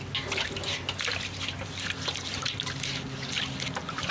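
Water splashing and dribbling in a metal basin as hands scrub snakes with a cloth: irregular small splashes and drips.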